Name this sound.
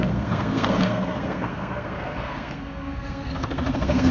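race car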